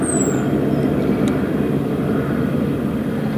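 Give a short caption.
Bell JetRanger II helicopter flying high overhead: a steady, distant rumble of its rotor and turboshaft engine.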